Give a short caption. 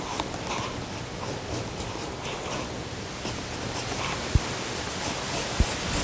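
Pencil scratching on upholstery fabric as it traces around the edge of an old seat-cover pattern piece, in short repeated strokes with brief pauses, with a few light taps.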